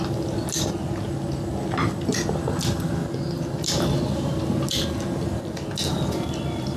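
Close-miked chewing and wet mouth smacks of a person eating puri and chicken curry by hand. Short sharp smacks and clicks come every second or so, the loudest about five seconds in.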